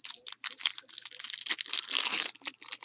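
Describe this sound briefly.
Plastic wrapper on a box of football trading cards crinkling and tearing as it is ripped open.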